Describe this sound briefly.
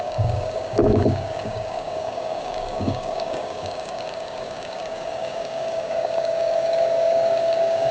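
Underwater sound at a diver's camera.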